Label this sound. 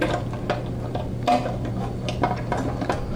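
screwdriver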